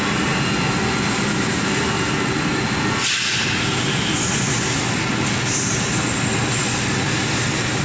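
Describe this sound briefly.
One-colour flexo label printing and varnishing machine running, a steady mechanical drone from its rollers and drive.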